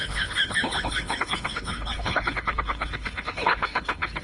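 A man laughing hard in one long, rapid run of quick, even "ha-ha-ha" pulses.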